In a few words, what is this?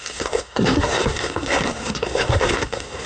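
bubble mailer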